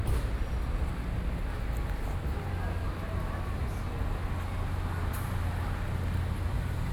Ln., Sec., Dunhua S. Rd., Da’an Dist., Taipei City - SoundWalk
Daan District, Taipei City, Taiwan, November 2012